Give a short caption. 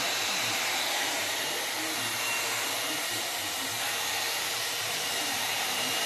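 Electric angle grinder with a diamond polishing pad running steadily, a continuous motor whine and rush, as it polishes the edge of a granite slab.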